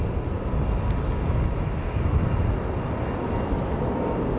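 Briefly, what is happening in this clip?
Twin-engine widebody jet airliner's engines running as it rolls along the runway: a steady jet rumble with a faint thin whine over it, mixed with gusty wind buffeting the microphone.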